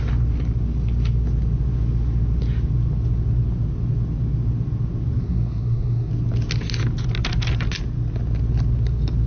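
Magazine pages being turned by hand: a short run of paper rustles and flicks between about six and a half and seven and a half seconds in, over a steady low hum.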